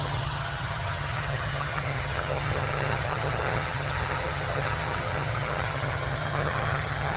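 Engine-driven water pump running at a steady drone while it floods a duck impoundment.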